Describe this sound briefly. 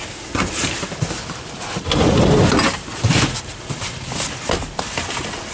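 Light clicks and rustling of a three-point retractable seat belt being handled: webbing sliding out of and back into the retractor, the buckle tongue and belt hardware clicking.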